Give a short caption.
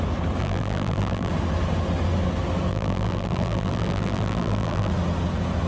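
Kubota DC-105X rice combine harvester's diesel engine running at a steady speed, with a loud, even hum and mechanical noise that does not change.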